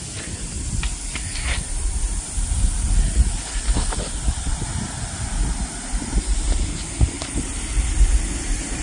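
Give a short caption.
Pop-up spray heads of an automatic lawn sprinkler system spraying water in fans across the grass: a steady hiss.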